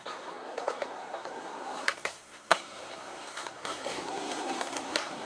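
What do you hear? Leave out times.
Skateboards rolling on rough asphalt. The wheel rumble swells and fades as riders push in toward the ledge, broken many times by sharp clacks of the boards popping and slapping down.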